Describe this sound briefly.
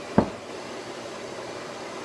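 Aerosol spray can of primer hissing in long steady bursts.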